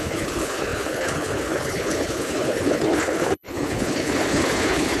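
Sea surf washing steadily over rocks, with wind buffeting the microphone. The sound cuts out for an instant about three and a half seconds in.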